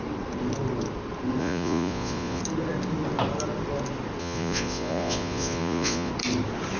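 Steel scissors trimming the edge of a thin plastic COF flex ribbon from a TV panel, giving a series of faint small clicks and ticks, the sharpest one near the end.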